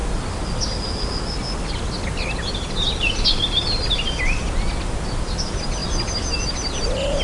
This recording was taken using a Zoom H4N Pro. It was recorded at North Wood part of the Forestry England Haldon Forest but this area is seldom visited although there is an occasional pheasant shoot here. Insects can be heard on the brambles and scrubby edges of the forest tracks and birds including a raven in the distance, can be heard. This recording is part of a series of recordings that will be taken across the landscape, Devon Wildland, to highlight the soundscape that wildlife experience and highlight any potential soundscape barriers that may effect connectivity for wildlife.